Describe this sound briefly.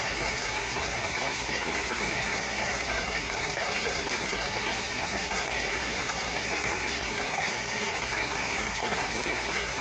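A pot of food boiling on the stove: a steady bubbling with fine crackle, over a faint steady hum.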